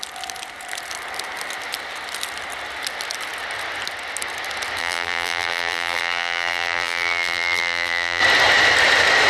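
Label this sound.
passenger train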